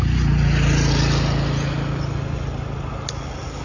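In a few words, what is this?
vehicle engine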